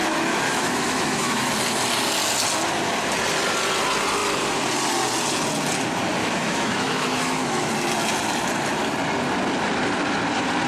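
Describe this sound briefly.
Engines of a field of hobby stock race cars running at racing speed, a loud steady din whose pitch rises and falls as the cars lap and pass.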